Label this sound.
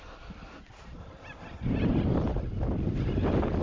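wind noise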